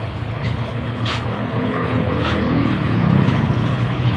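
A motor vehicle's engine running, a steady low hum that grows louder and peaks about three seconds in, with a few faint clicks.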